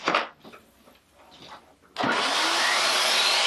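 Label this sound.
table saw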